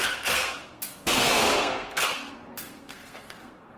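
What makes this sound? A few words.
rifle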